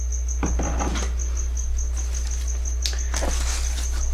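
A cricket chirping steadily in high, even pulses, about five a second, over a low hum. Cardboard boxes and a clear acrylic enclosure are handled, with short rustles and knocks about half a second in and again about three seconds in.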